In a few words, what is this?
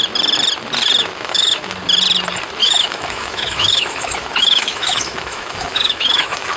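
insect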